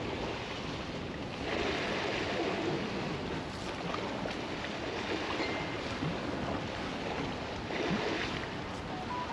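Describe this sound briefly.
Estuary waves washing against the bank on a very high tide, mixed with wind on the microphone.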